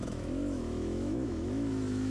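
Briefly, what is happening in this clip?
Motorcycle engine running under way, its revs rising and falling again and again throughout.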